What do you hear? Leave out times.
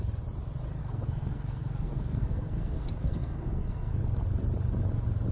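Motorcycle engines running steadily on the move, a continuous low drone with wind buffeting the microphone.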